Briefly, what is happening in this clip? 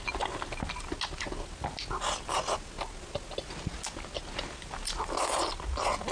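Close-miked chewing of meat-stuffed green pepper and rice: a steady run of short wet mouth clicks and smacks.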